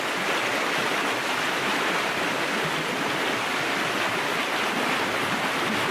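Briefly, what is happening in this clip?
River water rushing, a steady, even flow with no breaks.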